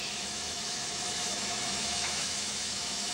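Steam locomotive standing with a steady hiss of steam, with a faint steady whine under it.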